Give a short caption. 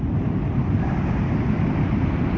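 Steady low rumble of ocean surf breaking and washing in, with wind buffeting the microphone.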